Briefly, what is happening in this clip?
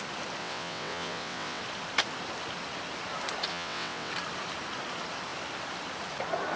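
Pool water sloshing and splashing as a polar bear swims, over a steady rush of water.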